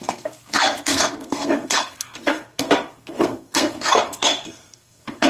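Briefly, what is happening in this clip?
Metal spatula scraping and stirring mawa with chopped dry fruits in a metal kadhai.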